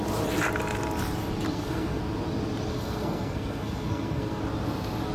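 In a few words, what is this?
ambience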